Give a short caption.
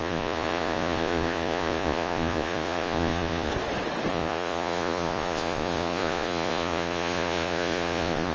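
Fast mountain river rushing over rocks in white-water rapids close by: a steady, loud rush of water.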